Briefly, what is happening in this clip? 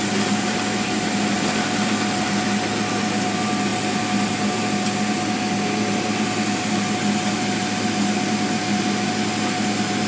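Steady cabin noise inside a Boeing 777-300ER taxiing after landing: its GE90 engines at idle thrust and the air-conditioning system, heard as an even hum with a constant mid-pitched tone.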